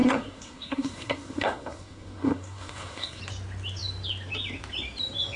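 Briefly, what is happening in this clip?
A few sharp metal knocks and clinks as the mower's handlebars and fuel tank assembly are handled and fitted.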